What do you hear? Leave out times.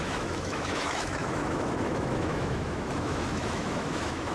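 Small sea waves washing onto a sandy beach.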